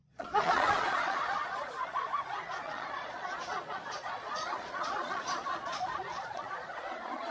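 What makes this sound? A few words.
crowd laughter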